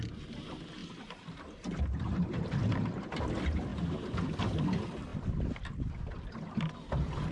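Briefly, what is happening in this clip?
Wind buffeting the microphone and water moving around a small boat on the open sea.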